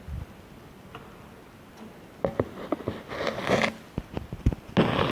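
Handling noise: a couple of sharp clicks about halfway through, then two short scraping rustles about a second apart.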